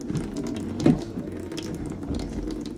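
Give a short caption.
Hands mixing and kneading flour-and-water dough for fried dumplings in a bowl: irregular wet clicks and knocks, over a steady hum.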